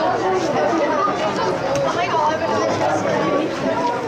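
Many voices calling and shouting over one another: junior footballers and sideline spectators during a contest for the ball, with no single clear speaker.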